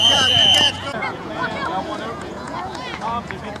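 A referee's whistle blown in one long, steady, high blast that stops about a second in, with people's voices chattering throughout.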